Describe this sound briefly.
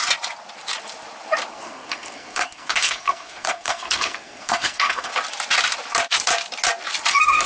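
Pneumatic nail gun shooting nails into spruce boards: a series of sharp pops at irregular spacing.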